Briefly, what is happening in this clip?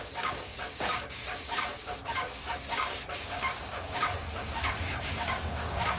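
Airless paint spray gun hissing steadily as it sprays paint onto a ceiling.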